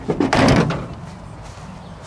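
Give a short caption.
A pickup truck's door being opened by its handle.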